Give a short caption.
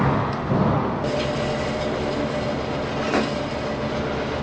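Steady mechanical hum in a workshop.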